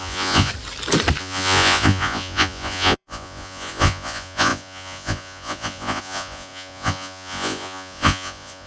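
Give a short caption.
Blade chopping.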